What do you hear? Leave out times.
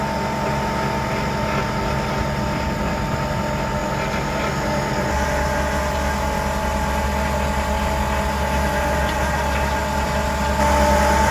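Excavator engine and hydraulic drive running steadily while an excavator-mounted auger drills into sandy soil, with a constant whine over the engine drone.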